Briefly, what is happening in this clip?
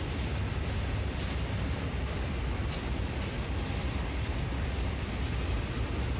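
Double-stack container freight train rolling across a bridge: a steady low rumble of wheels on rails.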